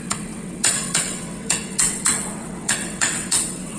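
Metal spoon clicking against the side of a bowl while stirring a grated-coconut filling: about eight sharp clicks at irregular intervals, several in quick pairs.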